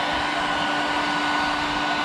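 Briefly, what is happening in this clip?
Electric heat gun running steadily, a constant blowing rush with a steady hum underneath, as it is swept over freshly applied vinyl wrap to post-heat it.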